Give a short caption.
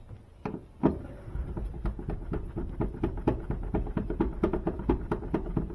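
Scattered clicks and knocks of screws, tools and sheet-metal parts as a condenser fan motor is fastened into a Sub-Zero refrigerator's machine compartment.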